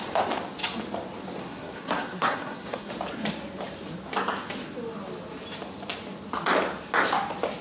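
Table tennis ball knocking off the rackets and the table: sharp separate clicks, a few near the start, scattered ones in the middle, and a quicker run of exchanges in the last second and a half as a rally is played.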